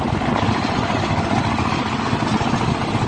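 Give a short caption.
Hand tractor's single-cylinder diesel engine running steadily as it pulls through a flooded rice paddy.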